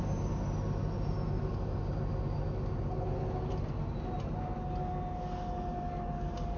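MAZ-103 city bus heard from inside while under way: the steady hum of the diesel engine and road noise, with a faint high whine slowly falling in pitch and, from about halfway in, a steady mid-pitched whine.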